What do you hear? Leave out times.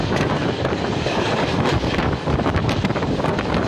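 Wind buffeting the microphone over the rumble of a moving train's wheels on the rails.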